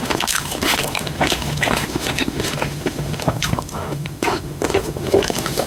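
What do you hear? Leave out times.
Close-miked chewing of fries.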